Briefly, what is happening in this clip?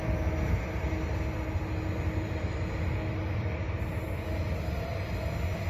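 Freight train of hopper wagons hauled by an Alstom electric locomotive, rolling along the rails and receding, its rumble fading gradually.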